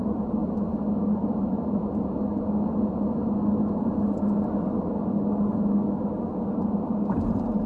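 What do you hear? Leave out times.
Steady road and engine noise of a car heard from inside the cabin, with a low hum, driving over a bridge.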